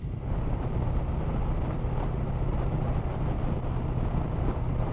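Honda VFR800F's V4 engine running at a steady speed under the rush of wind noise on the microphone.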